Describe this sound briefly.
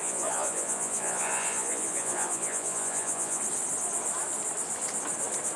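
Insect chorus outdoors in summer greenery: a steady, high-pitched buzzing that runs on without a break, with faint voices in the background.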